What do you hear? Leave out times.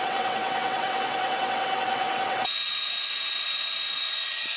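Metal lathe running in reverse while turning an aluminum workpiece: a loud, steady mechanical whine with several held tones.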